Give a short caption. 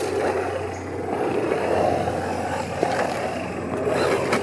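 A 1/8-scale RC rock crawler running on a 550 brushed motor, its motor and gear drivetrain whirring as it crawls over rock.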